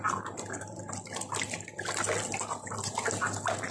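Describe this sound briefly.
Water sloshing and splashing in a tub as hands stir and handle water-filled latex balloons, in irregular bursts with a few sharp slaps among them.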